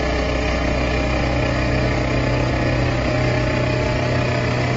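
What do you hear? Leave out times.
Milling machine running with a face mill taking a slow, shallow pass along the side of a cast brass plane body, a steady machine drone with a held whine.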